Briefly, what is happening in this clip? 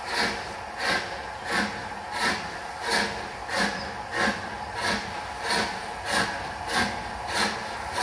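LMS Fowler 4F 0-6-0 steam locomotive with two inside cylinders pulling away from a standstill.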